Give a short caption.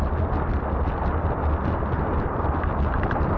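Fat-tire e-bike riding on a paved path: a steady rumble of wind and tyre noise with scattered small ticks over bumps.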